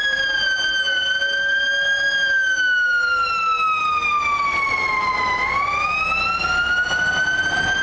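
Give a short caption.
A siren wailing.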